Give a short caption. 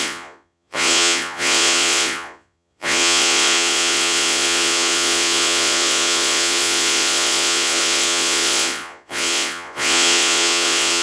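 Food processor motor grinding a thick chickpea falafel mixture, a loud grinding noise.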